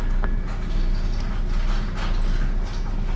I noticed a room in the Arts Center where many different mediums were being accomplished- from paint, to computer work, to photography printing and readers flipping pages- so I recorded the individuals tasks from the middle of the room and resulted with an interesting collaboration of working sounds.
Allentown, PA, USA, 9 December, 12:26